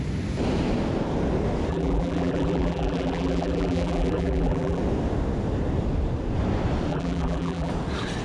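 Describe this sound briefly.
Ocean surf churning and breaking against rocks, with wind buffeting the microphone.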